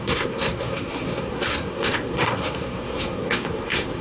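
A deck of tarot cards being shuffled in the hands: irregular soft clicks and flicks of cards sliding against one another, a dozen or so, with the sharpest just before the end.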